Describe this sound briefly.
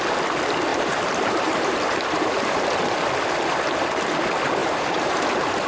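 A swollen river in flood, its fast muddy water rushing steadily with an unbroken noise.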